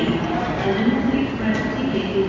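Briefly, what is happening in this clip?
Kintetsu 22000 series ACE limited express train rolling slowly into the platform, with a voice talking over it.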